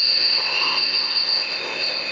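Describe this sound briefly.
Empty coal train rolling past behind a pair of GE diesel locomotives, its wheels squealing in several steady high tones over the rumble of the cars.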